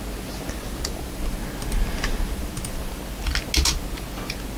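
A few faint, scattered computer keyboard clicks, with a quick pair of sharper clicks about three-quarters of the way through, over a low steady hum.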